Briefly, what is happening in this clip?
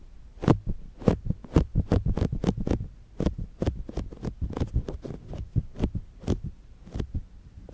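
Makeup sponge patted against and pulled off the ears of an SR3D binaural microphone.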